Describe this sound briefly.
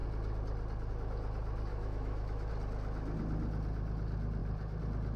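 Tractor engine running steadily under light load while towing a bale loader across a hayfield.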